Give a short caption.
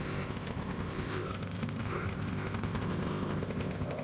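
A long stream of Lambretta and Vespa scooters riding past one after another, their small engines running together in a steady, unbroken din.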